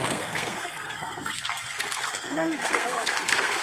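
Milkfish thrashing and crowding at the surface of a fishpond during harvest, keeping the water splashing and churning steadily.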